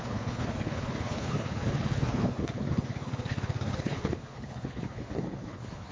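Bombardier Flexity 2 tram approaching at low speed: a low steady electric hum that grows louder, then eases off about four seconds in.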